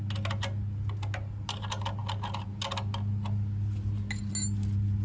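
Irregular small metallic clicks and clinks of hand tools and bolts being handled while mounting a pump, over a steady low hum.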